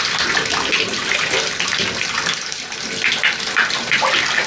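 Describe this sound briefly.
Water running into a bathtub as a steady hiss, with scattered splashes and small clicks as a young raccoon plays in the shallow water.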